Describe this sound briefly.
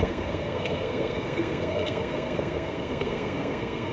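Indoor swimming pool ambience: a steady wash of water noise from swimmers splashing in the lanes.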